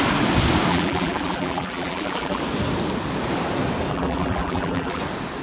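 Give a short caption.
Sea surf washing onto a beach, with wind buffeting the microphone.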